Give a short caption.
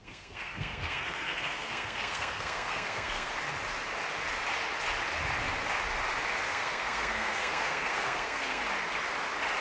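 Concert hall audience applauding steadily.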